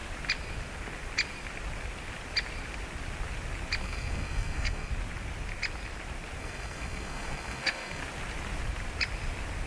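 Great spotted woodpecker giving its single sharp 'kik' call about eight times, spaced a second or so apart with a longer pause in the middle, over a steady low rushing noise.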